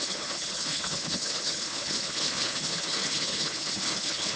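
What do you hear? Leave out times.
Power drill driving a grain rescue auger, running steadily as shelled corn streams out of the auger spout onto the corn pile. One continuous, even, hissing noise with no breaks.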